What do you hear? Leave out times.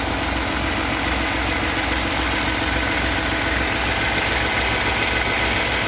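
Paccar MX13 inline-six diesel engine of a Peterbilt 389 idling steadily, heard close up in the open engine bay.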